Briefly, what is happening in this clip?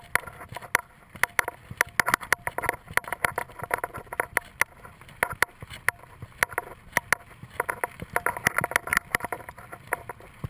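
Bicycle rattling and clattering as it rides over a bumpy dirt trail: a constant stream of sharp knocks and rattles from the bike over the rough ground, over tyre and rolling noise.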